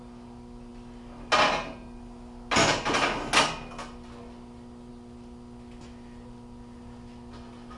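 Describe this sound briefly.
Expanded-metal grill grate being shifted on its round steel frame on a metal workbench.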